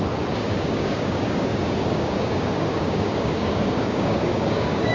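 Steady noise of a long escalator running down through a metro station shaft, with the station's din echoing around it. A brief high tone sounds near the end.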